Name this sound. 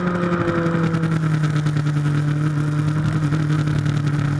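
motorcycle engine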